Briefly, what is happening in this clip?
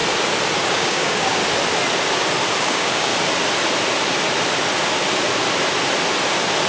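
Ban Gioc Waterfall's many cascades pouring into the pool below: a steady, unbroken rush of falling water.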